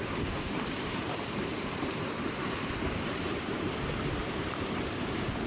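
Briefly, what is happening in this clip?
Steady rushing noise with uneven low rumbling: wind buffeting the microphone.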